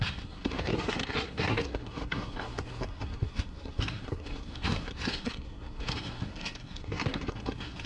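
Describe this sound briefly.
Items being rummaged through in a dumpster: cardboard boxes and loose objects shifted and knocked about, giving irregular knocks, clatters and cardboard rustling, over a steady low hum.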